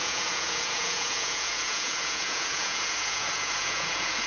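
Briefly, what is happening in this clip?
Bearcat 85 hp outboard driving a boat along at speed, its steady running mixed with a heavy rush of wind and water as heard inside the cabin.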